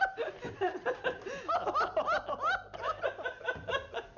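A woman laughing, explosive and unrestrained: a long run of quick, high bursts, each rising and falling in pitch.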